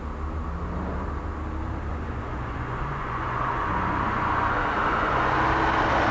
An den Steinfeldern, Wien, Österreich - An den Steinfeldern
redorded with Tascam DR-07 in the bike basket (metal-grid) of bike on the sidewalk, between car and wall from MAN-Corp.; lot of traffic in this industrial area.
3 March 2021